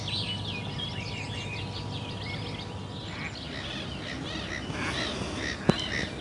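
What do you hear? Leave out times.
Several birds chirping and singing, with many short calls overlapping, over a faint steady hum.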